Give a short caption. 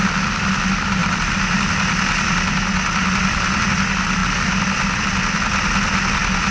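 Piper PA-18-150 Super Cub's 150 hp Lycoming four-cylinder engine and propeller running steadily at reduced approach power, with air rushing past a camera mounted outside on the float struts.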